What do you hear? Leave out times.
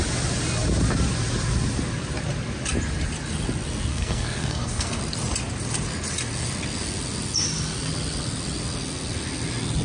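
Wind rumbling on the microphone and road noise while riding bicycles along a city street, with scattered knocks and bumps from the bikes; car traffic in the background.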